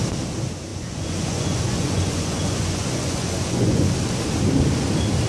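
Heavy rain pouring down in a thunderstorm: a steady hiss of rain with low thunder rumbling underneath, which swells about four seconds in.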